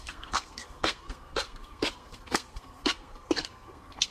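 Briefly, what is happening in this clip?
Close-miked mouth sounds of eating shell-on shrimp.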